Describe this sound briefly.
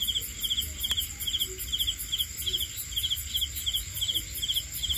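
A night chorus of crickets and other insects.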